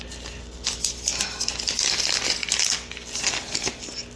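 Crinkling and rustling with many small sharp clicks from fishing tackle handled close to the microphone while split-shot sinkers are fitted onto the line, busiest about two to three seconds in.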